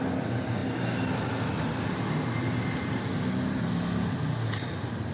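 Hermetic refrigerator compressor running with a steady low hum. The compressor had seized and, after an oil change and a start capacitor, is now running normally.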